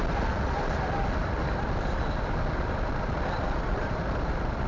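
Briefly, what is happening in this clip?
Road noise inside a moving car: a steady low rumble of engine and tyres at cruising speed.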